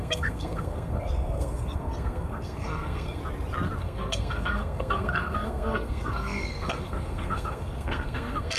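Purple swamphen giving a run of short, repeated calls, like hiccups, with a louder burst of calls near the end.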